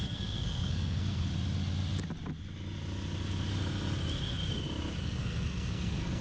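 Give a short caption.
Wind rush and engine noise from riding a Honda ADV 150 scooter among a group of motorcycles.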